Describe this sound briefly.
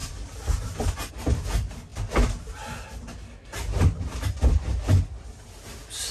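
Sliding slat-style bed and its foam cushions being pushed back into a bench: irregular knocks, low thuds and rubbing of wood and cushions.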